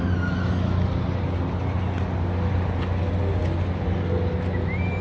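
Steady low hum under outdoor background noise, with a few faint, distant voices rising and falling.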